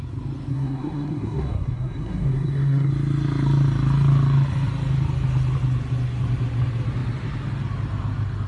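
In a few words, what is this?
engine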